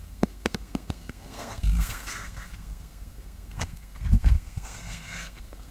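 Thick cardboard pages of a small board book handled and turned close to a microphone: light clicks and taps, then soft rustling swishes with dull low thumps about two seconds in and again about four seconds in as a page is turned.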